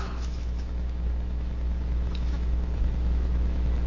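A steady low hum with a few faint clicks and rustles from handling a ball python egg.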